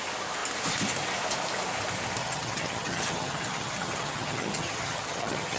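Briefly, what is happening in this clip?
Dal with potatoes and eggs bubbling and sizzling steadily in an iron kadai, freshly topped up with hot water. A few light clicks and scrapes come from a metal spatula stirring it.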